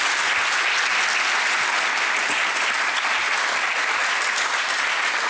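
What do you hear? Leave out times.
Audience applauding.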